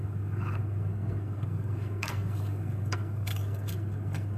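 Dry-erase marker writing on a whiteboard: a few short, faint scratches and taps as the numerals are drawn, over a steady low hum.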